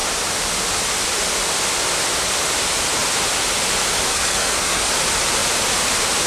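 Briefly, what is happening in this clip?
Several small waterfalls cascading over rocks into a shallow pool, making a steady rush of falling water.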